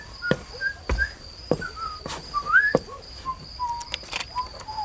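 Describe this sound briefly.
Horse sounds, a few loud breathy blasts and whinnies, with a steady high insect trill, scattered short chirps and light footfalls in the quieter stretch between them.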